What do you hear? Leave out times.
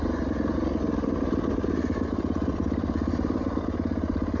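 Dirt bike engine running on a trail ride, its revs rising and falling as the throttle is worked.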